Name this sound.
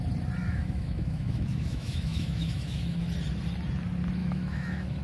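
crow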